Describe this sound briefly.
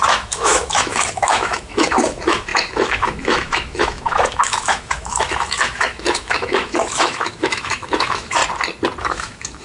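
Close-miked eating sounds.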